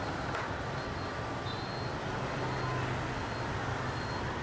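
Steady road traffic noise from a busy street, with engines humming low, and a single short click about half a second in.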